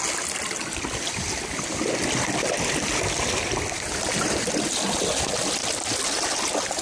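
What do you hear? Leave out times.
Sea water lapping and trickling at the water's edge, a steady watery wash with scattered small clicks and splashes.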